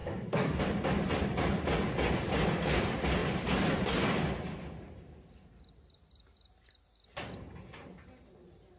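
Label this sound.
hammer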